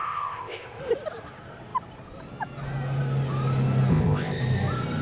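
Riders on a spinning amusement-park wheel ride screaming: several long overlapping screams at the start and again near the end, with a few short yelps between. Under them, a steady low machine hum from the ride starts about three seconds in.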